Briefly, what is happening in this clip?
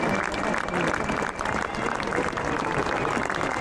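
Crowd of spectators applauding.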